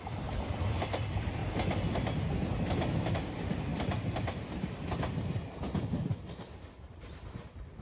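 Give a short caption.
JR Shikoku 2700 series diesel limited express train passing close by.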